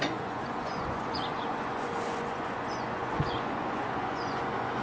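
A small bird chirping: short high chirps that fall in pitch, every half second to a second, over the steady hum of street ambience. There is one sharp click just after the start.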